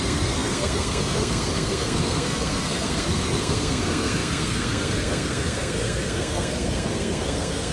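Steady rushing roar of Victoria Falls, the Zambezi River's curtain of water pouring into the gorge.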